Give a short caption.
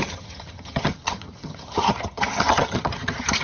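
Cellophane shrink wrap and foil trading-card packs crinkling and tearing as they are unwrapped and handled, with scattered light knocks of cardboard card boxes set down and moved on the table.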